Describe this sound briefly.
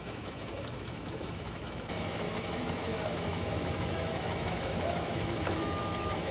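Packaging-line machinery, a slatted chain conveyor carrying jars past a labelling machine, running with a steady hum.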